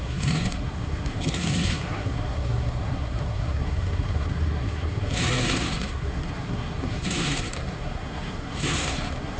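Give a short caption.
JAKI industrial sewing machine stitching a seam through layered garment fabric. Its motor hums steadily, and the noise swells in several short runs of stitching.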